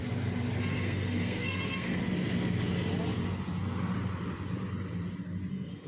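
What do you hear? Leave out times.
Road traffic passing.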